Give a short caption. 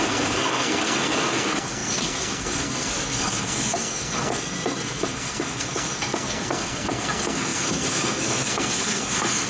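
Kitchen knife slicing boiled pork on a wooden cutting board: a long run of quick, uneven knocks of the blade on the board, over a steady hiss and busy market noise.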